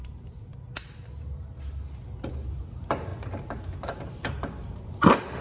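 Irregular metallic clinks and knocks of hand tools and suspension parts being worked on a car's front wheel hub, with one louder knock near the end, over a low background hum.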